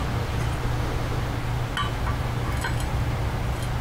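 Light clinks of rusty steel flat bar being set against a cast-iron brake drum: a sharp one at the start, another about two seconds in, then a few fainter ticks. A steady low hum runs underneath.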